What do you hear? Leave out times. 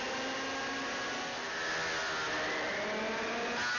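Electric hand planer running and cutting across charred wood, its motor whine rising and falling in pitch as the blades bite and ease off, over the hiss of shaving.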